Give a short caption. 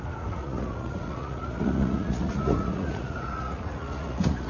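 A distant emergency-vehicle siren wailing.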